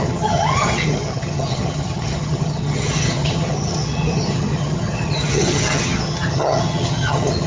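Puppies giving a few short whines and yips, one right at the start and a couple about six to seven seconds in, over faint birdsong and a steady low hum.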